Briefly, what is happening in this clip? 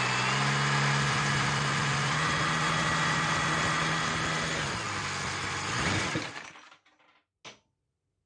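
Cordless drill spinning a LEGO model of a Toyota 4A-GE engine through its drive gear: the drill's motor whine mixed with the rattle of the model's moving parts.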